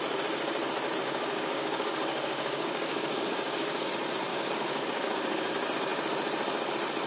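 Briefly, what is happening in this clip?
Sewing machine running steadily as it stitches the split side seam of a furry plush teddy bear.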